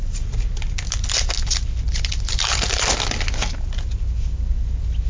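Trading cards and their plastic or foil being handled: a run of rustling, crinkling and scraping clicks, busiest in the middle.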